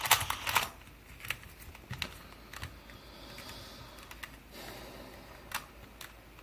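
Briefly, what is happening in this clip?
Plastic clicks of a Crazy 3x3 Plus Mars puzzle cube's layers being turned by hand.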